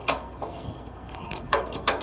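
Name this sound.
trailer wiring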